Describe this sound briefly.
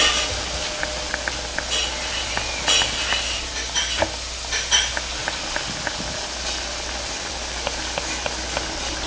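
Wok cooking over a high-powered gas burner: a steady hiss of flame and sizzling food, broken by frequent sharp clanks of a metal ladle and spatula striking and scraping the wok.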